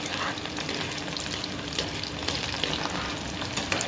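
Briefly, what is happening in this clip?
Cornflour-coated boiled chickpeas deep-frying in hot oil in a pan: a steady, dense sizzle full of sharp crackles and pops, with a slotted spoon stirring through the oil.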